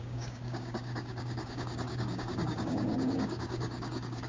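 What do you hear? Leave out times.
Yellow colored pencil shading back and forth on a paper drawing pad: a soft, steady scratching of strokes over a low steady hum.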